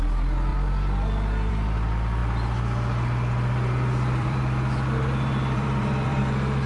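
Case IHC 844 XL tractor's four-cylinder diesel engine running steadily, heard from inside the cab.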